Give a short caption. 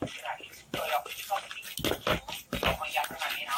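A metal spoon beating raw eggs in a plastic bowl.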